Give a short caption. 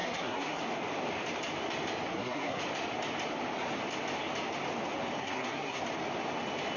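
Long-distance express passenger train passing at speed, the wheels clattering steadily over the rail joints.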